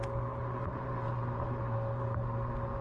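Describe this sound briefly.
Onewheel XR electric hub motor humming steadily as the board rolls along at an even speed, with a few light clicks.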